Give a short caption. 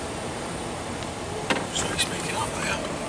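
Road noise heard inside a moving car's cabin on a snow-covered road.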